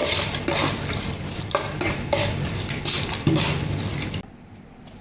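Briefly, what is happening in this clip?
A metal spoon stirring and scraping a wet mix of raw beef and blood inside an aluminium pot, with rapid clinks of spoon on pot.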